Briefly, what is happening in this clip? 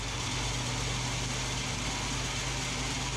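Large sawmill band saw and its drive machinery running steadily, a constant machine noise with a high hiss.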